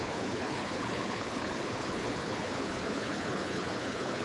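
Small rocky stream rushing steadily over a riffle into a pool, an even water noise with no breaks.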